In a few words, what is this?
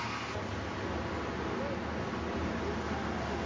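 bus traffic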